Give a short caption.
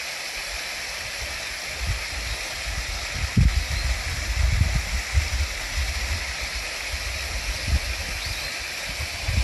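A small mountain stream running over rocks, a steady rushing hiss.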